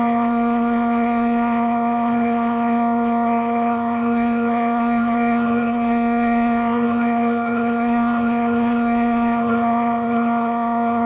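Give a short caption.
Bixler foam RC plane's brushless pusher motor and propeller running at cruise, a steady whine heard from the onboard camera.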